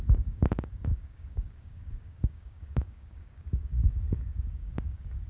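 Handling noise on a handheld phone's microphone: a low rumble with irregular soft knocks and taps, the loudest cluster about half a second in.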